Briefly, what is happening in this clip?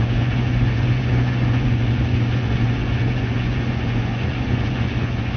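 Steady low room hum of machinery or ventilation.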